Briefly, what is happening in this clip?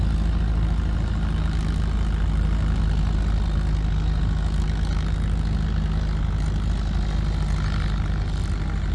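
Tractor engine running at a steady speed: a loud, even engine drone that holds the same pitch throughout, with no revving.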